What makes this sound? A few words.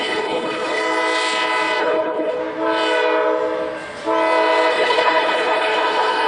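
train horn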